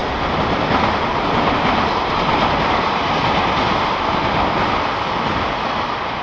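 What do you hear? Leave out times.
A train passing over a railway bridge.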